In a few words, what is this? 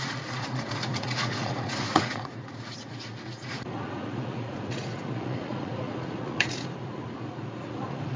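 spoon on glass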